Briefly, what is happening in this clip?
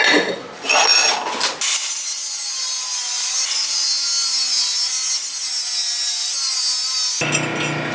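Metal fabrication: sheet-steel parts of a wood-chipper housing knocking and scraping on a steel welding table, with short crackling bursts of welding.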